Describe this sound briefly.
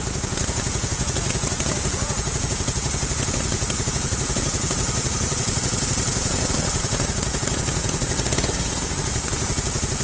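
Single-cylinder trials motorcycle engines running at idle, a steady low rumble.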